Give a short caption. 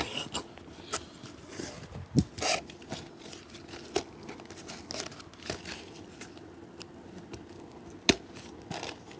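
Scraping, crackling and rustling of hand work on a shoe, with many small irregular clicks and a few sharp knocks.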